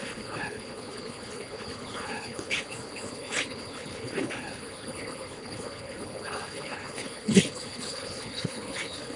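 Honeybees humming steadily around an opened wooden hive, with a few short knocks as the hive is worked, the loudest about seven and a half seconds in.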